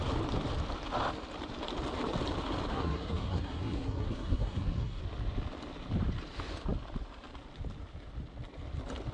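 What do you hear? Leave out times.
Wind buffeting the microphone of a camera riding on a mountain bike on an off-road trail, over steady rolling noise with scattered knocks and clicks from the bike.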